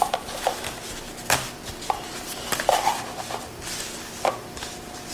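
Wax-wrapped packs of baseball cards being pushed together and squared into stacks: scattered light taps and soft rustling of the wax-paper wrappers.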